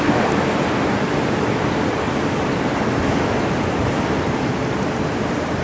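Steady rush of wind on the microphone and choppy lake water. Under it, a faint low hum from the passing bulk freighter fades out about a second in.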